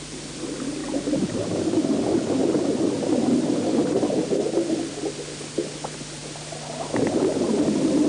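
Scuba diver's exhaled air bubbling out of the regulator as a gurgling rush, in two long exhalations: the first starting about a second in, the second near the end. A steady low hum fills the gaps between breaths.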